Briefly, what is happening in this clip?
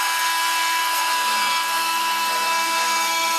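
Rockwell Sonicrafter oscillating multi-tool switching on and running with a steady high whine as its blade cuts through quarter-inch-wall acrylic tube.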